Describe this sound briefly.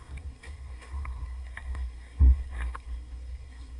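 Low wind and handling rumble on a body-worn camera's microphone, with a few sharp clicks early on and two longer stretches of louder rustling and scuffing.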